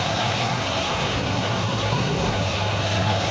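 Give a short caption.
Gas backpack leaf blower running steadily, its air rushing over the new asphalt, together with the engine of a small ride-on tandem asphalt roller running close by.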